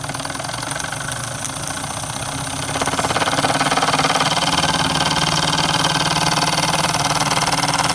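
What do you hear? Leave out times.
Wilesco D10 toy stationary steam engine running fast, its slide-valve cylinder and flywheel setting up a loud, steady mechanical rattle.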